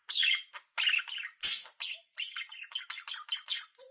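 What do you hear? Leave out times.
Budgerigar chattering: a rapid, busy warble of high chirps, short squawks and sharp clicks, broken by a few brief pauses.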